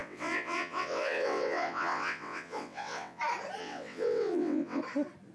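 A baby laughing hard in repeated bursts of belly laughter.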